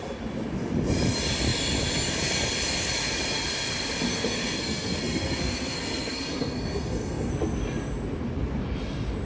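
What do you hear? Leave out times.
Train wheels squealing on the rails over a steady low rumble of a passing train.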